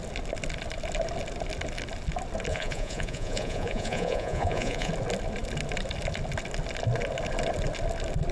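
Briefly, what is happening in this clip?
Underwater sound picked up through a submerged camera: a steady muffled rush of water with scattered faint clicks.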